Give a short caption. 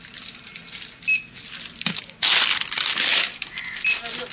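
Plastic snack packets and paper banknotes being handled at a shop counter: scattered crinkles and clicks.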